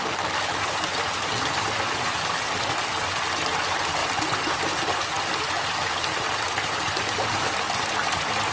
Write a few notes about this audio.
Focus on water, bells at 5, people talking nearby. Tech Note : Sony PCM-D100 internal microphones, wide position.